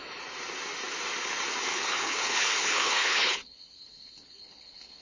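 Ground fountain firework (flowerpot) spraying sparks with a steady hiss that grows louder, then cuts off abruptly about three seconds in.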